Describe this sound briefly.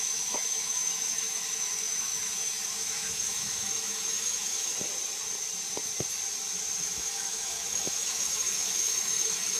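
Dauntless high-level plastic toilet cistern refilling after a flush: water hisses steadily through the inlet valve, with a high whistle that rises slowly in pitch.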